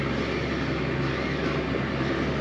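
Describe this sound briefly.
Steady background hum and noise.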